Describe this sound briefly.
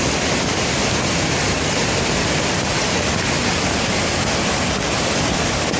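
Steady rushing of a mountain stream, with a few short ticks over it.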